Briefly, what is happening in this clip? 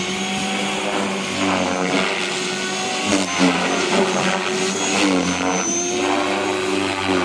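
Align T-Rex 500X electric RC helicopter in flight: the brushless motor and rotor blades whine continuously, the pitch rising and falling again and again as it manoeuvres.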